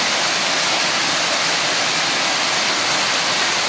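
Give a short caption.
Small waterfall pouring over a dry-stone wall onto rocks.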